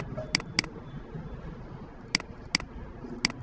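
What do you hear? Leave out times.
Computer mouse button clicking, about ten sharp clicks mostly in quick pairs, like picking the first and opposite corners of selection boxes.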